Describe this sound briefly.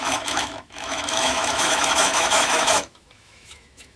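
Hand-cranked egg-beater drill boring into cherry wood.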